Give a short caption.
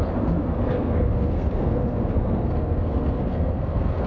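Coach bus cruising on a highway, heard from the driver's cab: steady engine drone and road rumble.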